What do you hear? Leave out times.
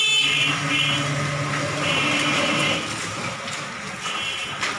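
Roadside traffic: vehicles running past with several short, high horn honks.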